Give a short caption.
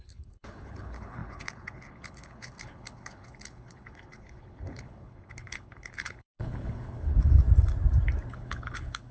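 A cat eating dry kibble from a bowl: a quick run of small, crisp crunches and clicks.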